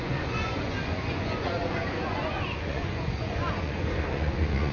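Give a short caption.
Indistinct background chatter of people over a steady low rumble.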